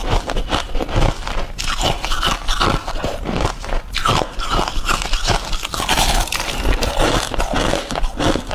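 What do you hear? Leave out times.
Compacted crushed ice being bitten and chewed, close to a lapel microphone: a dense, irregular run of crisp crunches.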